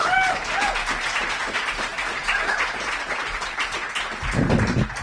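Audience applauding, with one voice briefly cheering about half a second in. The applause dies away near the end.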